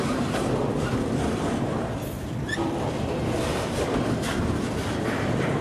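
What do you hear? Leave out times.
CSX double-stack intermodal freight train passing slowly close by: a steady rumble of steel wheels on the rails, with intermittent clacks and knocks as the well cars roll over the rail joints.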